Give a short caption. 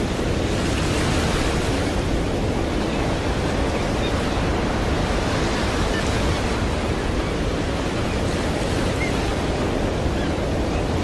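Ocean surf.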